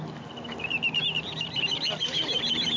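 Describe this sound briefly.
Little ringed plover calling.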